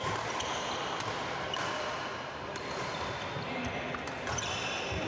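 Badminton doubles rally on a wooden indoor court: several sharp racket hits on the shuttlecock, with shoes squeaking on the floor, most plainly near the start and again near the end.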